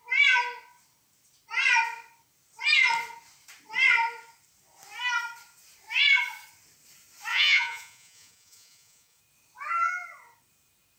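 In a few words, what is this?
cat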